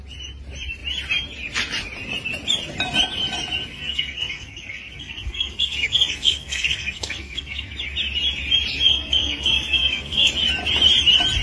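A flock of ducklings peeping: a dense, continuous chorus of high cheeps from many birds at once.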